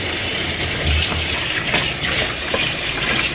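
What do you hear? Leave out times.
Round wooden-handled bristle dish brush scrubbing a soapy stainless steel sink.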